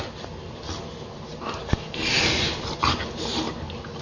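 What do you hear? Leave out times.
A Great Dane and a Boxer play-fighting while lying down, mouthing each other, with short breathy huffs.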